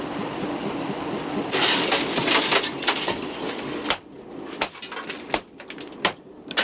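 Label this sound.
coal handling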